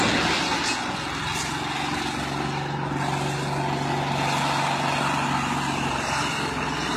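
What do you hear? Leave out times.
Noisy clatter of rock and a heavy machine sliding down a rocky slope.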